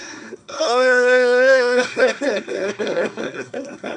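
A man's voice wailing in grief: one loud, long, wavering cry about a second long, then broken crying sounds without clear words.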